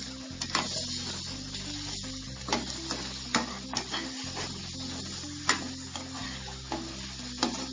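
A steel spoon stirs grated coconut into bubbling jaggery syrup in a non-stick pan, cooking down the sweet coconut filling for poli. The syrup sizzles steadily, and the spoon scrapes and knocks against the pan about eight times.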